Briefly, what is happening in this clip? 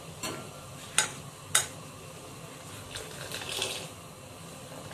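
A steel ladle clinking against a steel saucepan, with the liquid splashing as simmering Kashmiri tea is scooped and poured back to aerate it and bring out its colour.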